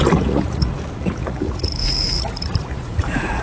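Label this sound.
kayak on water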